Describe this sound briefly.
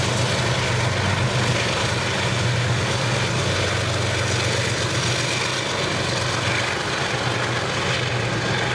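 A long coal train of covered hopper wagons rolling over a bridge, wheels clacking over the rail joints, over a steady low diesel locomotive drone. The train has banking locomotives attached to help push it up the grade.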